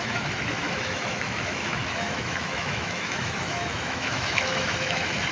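Fountain water jets splashing into the basin: a steady rush of falling water.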